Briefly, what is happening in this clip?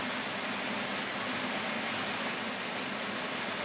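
Aquamaster RI-5400 rotary indexing parts washer running: a steady hiss of spray with a faint machine hum and a thin high whine.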